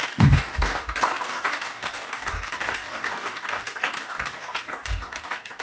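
An audience applauding, a dense patter of many hands clapping that thins out near the end.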